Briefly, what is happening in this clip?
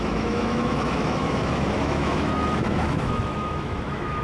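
Bus engines. First a Stagecoach double-decker bus pulls away round the bend, its engine rising with a high whine and a few knocks.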